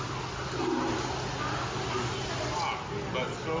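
Biting into and chewing a crunchy deep-fried battered lobster tail, with a short louder sound about a second in. A steady restaurant hum and faint voices run underneath.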